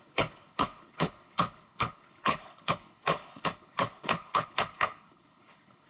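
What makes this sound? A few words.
wood strikes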